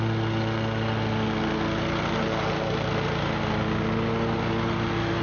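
Toro Grandstand MultiForce stand-on commercial mower running with its blades cutting grass, a steady engine note whose tone shifts from about one and a half seconds in and settles back near the end.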